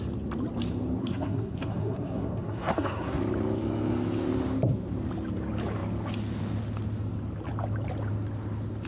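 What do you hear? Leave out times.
Tandem kayak under way: paddle strokes and water moving along the hull, with scattered sharp knocks.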